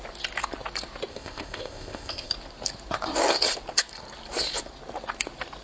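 Slurping and chewing of thick rice noodles, with wet mouth smacks and clicks throughout and a longer slurp a little past halfway.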